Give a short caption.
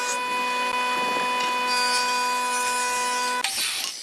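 Woodworking power tools.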